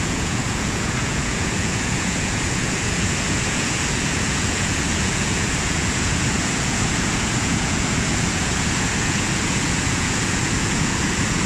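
Steady rush of a fast mountain river running over a rocky bed.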